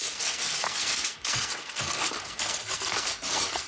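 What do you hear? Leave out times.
Aluminium foil crinkling and crackling in irregular bursts as it is pressed and crimped over a disposable aluminium pan.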